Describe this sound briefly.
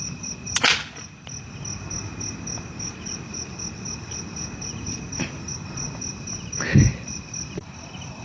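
Night insects, crickets or katydids, chirp in a rapid, evenly pulsed high-pitched rhythm over a steady high whine.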